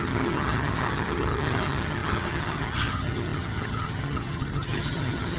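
Diesel engine of an Isuzu concrete mixer truck running as the truck drives slowly, a steady rumble with two short hisses about two and a half and four and a half seconds in.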